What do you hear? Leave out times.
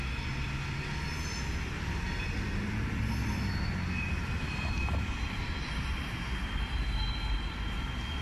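TGV Duplex high-speed trainset approaching over the station tracks and switches.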